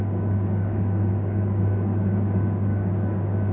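Steady low machine hum with a faint hiss, the room tone of a laboratory with its instruments running; a faint high tone pulses about three times a second.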